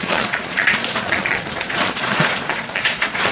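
Sugar-coated cereal pieces pattering into a bowl as they are poured out of a plastic zip-top bag, a dense irregular clatter of small ticks, with the bag rustling.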